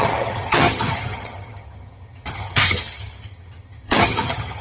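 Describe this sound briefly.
Ruger SFAR semi-automatic rifle firing.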